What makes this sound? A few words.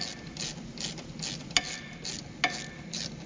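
ratchet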